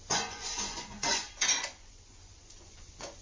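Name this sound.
pot stirring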